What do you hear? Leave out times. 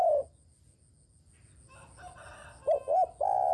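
Female spotted dove cooing.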